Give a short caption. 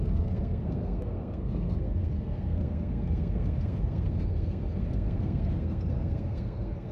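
Steady low rumble of engine and tyre noise from a vehicle driving along a rough, patched country road, with a few faint knocks.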